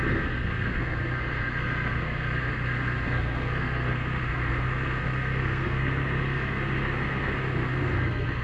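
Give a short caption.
Honda CRF250 Rally's 250 cc single-cylinder four-stroke engine running steadily as the motorcycle rides along a dirt road.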